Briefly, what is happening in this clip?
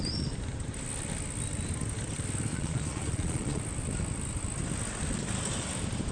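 Motorcycle ride heard from the rider's seat: a steady low engine-and-road rumble with wind buffeting the microphone.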